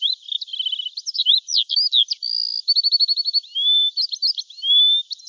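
Songbird singing: a fast, varied run of chirps, quick trills, short held whistles and sliding whistled notes, all high-pitched with nothing low beneath it.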